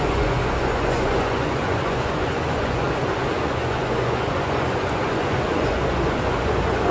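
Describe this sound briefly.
Steady background noise, an even hiss without distinct events; the opening of the cardboard box leaves no clear tearing or crinkling in it.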